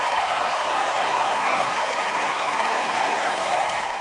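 A large audience applauding and cheering, a dense steady clatter of clapping.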